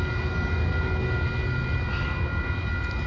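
Steady low rumble of distant vehicles, with a few faint, steady high-pitched tones over it.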